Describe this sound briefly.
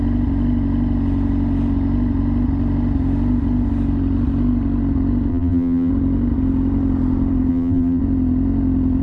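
Yamaha R6's inline-four engine through an SC Project exhaust, running at a steady high pitch.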